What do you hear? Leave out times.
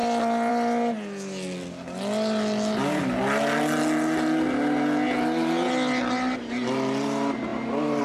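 Tuned Fiat 600 race car engine run hard: its pitch climbs and drops briefly at each gear change.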